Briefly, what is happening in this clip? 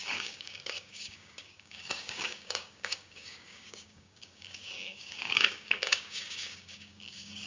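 Pages of a large book being turned and handled.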